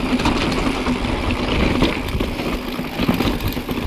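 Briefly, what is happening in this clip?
Mountain bike ridden over a rocky trail: tyres crunching over stones and rock, with the bike rattling and knocking over the bumps.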